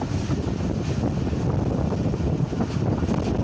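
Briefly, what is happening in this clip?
Train running on the rails, in separate clips.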